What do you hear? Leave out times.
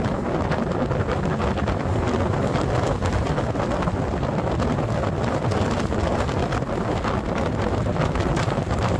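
Steady, loud wind noise on the microphone of a camera riding on a moving motorcycle, over the bike's engine and road noise.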